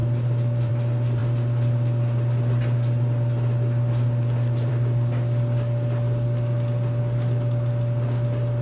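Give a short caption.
A steady low machine hum with a fainter, higher steady tone above it, unchanging in level.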